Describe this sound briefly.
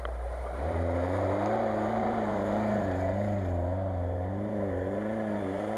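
Lada Niva engine pulling hard up a snowy track.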